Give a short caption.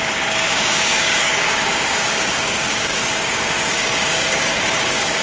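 Distant Boeing 747-8's four GEnx jet engines running at low power as the airliner taxis and lines up: a steady rushing hum with a constant whine.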